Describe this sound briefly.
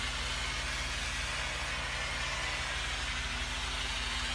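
Pressure washer's engine running steadily under the continuous hiss of the water spray from the rinsing wand.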